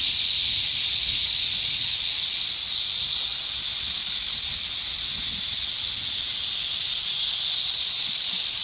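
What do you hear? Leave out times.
Snakes hissing, a continuous layered hiss.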